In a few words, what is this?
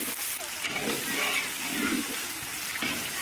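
frying food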